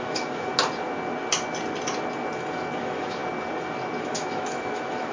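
Plastic Duplo bricks clacking as a toddler presses them onto a brick tower: a handful of short, sharp clicks at irregular intervals, the loudest about a half and one seconds in.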